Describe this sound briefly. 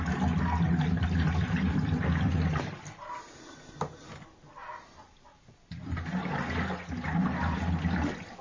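Air blown by mouth through a hose into a glass demijohn of red wine, the wine bubbling and gurgling as it is stirred up to mix in bentonite and preservative.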